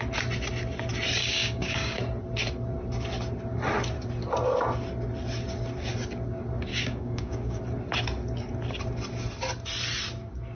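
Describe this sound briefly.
Light clicks and rustles of hands handling an opened cardboard tube of refrigerated biscuit dough and dough on a plate.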